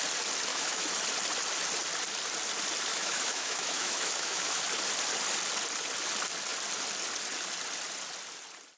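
A small temporary desert stream, formed by heavy rains, running steadily over rocks and boulders. The sound fades out near the end.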